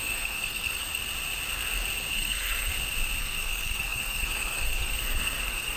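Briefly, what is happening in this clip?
BR Standard Class 4 2-6-0 steam locomotive No. 76084 moving slowly towards the listener: a low rumble that grows gradually louder, under a steady high-pitched whine.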